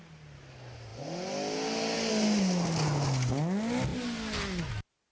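Rally car engine coming closer on a gravel stage, climbing in revs, easing off, then revving hard again, with a light crackle on top. The sound cuts off suddenly about four and a half seconds in.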